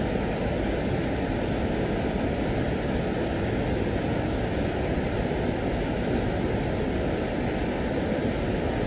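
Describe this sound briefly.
Steady, even noise like white or pink noise for soothing a baby to sleep, a constant hiss from deep to high with no changes or events.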